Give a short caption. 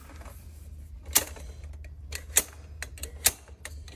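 Metal clicks and knocks from the black steel frame of a portable height-adjustable folding table as its legs are unfolded, extended and latched into place. The knocks come irregularly, some twenty in all, over a low steady hum.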